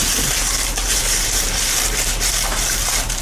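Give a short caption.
Thin disposable plastic glove crinkling and rustling as it is handled and pulled at, the hand struggling to go into it.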